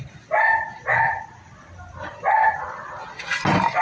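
A dog barking: three short barks, the second following close on the first and the third about a second later. Near the end comes a louder burst of noise.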